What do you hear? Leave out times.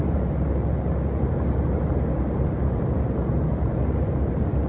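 Steady low drone of a truck's diesel engine and tyres, heard from inside the cab while cruising at motorway speed.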